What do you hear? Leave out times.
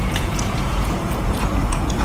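A person chewing a mouthful of braised chicken liver, eaten by hand, with faint scattered wet clicks and smacks from the mouth.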